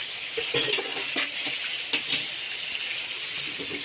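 A whole fish sizzling as it fries in hot oil in a wok, a steady hiss. Several knocks and clinks of utensils or crockery against the pan come between about one and two and a half seconds in.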